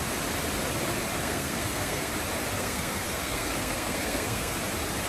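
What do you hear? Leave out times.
Steady roar of the 43-metre Pulhapanzak waterfall: an even, unbroken rush of falling water.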